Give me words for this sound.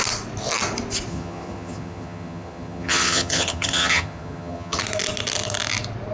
Soundscapes > Indoors
Clean scratch surface
just used sound of the teeth of the comb.